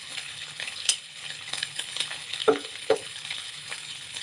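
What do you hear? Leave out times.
Papaya leaves stir-frying with anchovies and chilies in hot oil: a steady sizzle, with frequent uneven knocks and scrapes of a utensil against the pan as the leaves are stirred.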